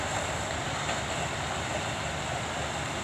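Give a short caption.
Steady low rumble of fire engines' diesel engines running at the scene of a building fire, under a constant hiss, with a few short sharp cracks.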